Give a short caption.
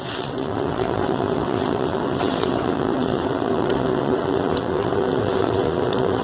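Steady machine hum with a constant tone, like a room fan or air conditioner running. A couple of short clicks come from handling the notebook and pen.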